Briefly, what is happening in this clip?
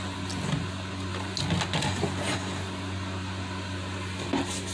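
Scattered light knocks and clicks from a phone being handled and brushed against clothing.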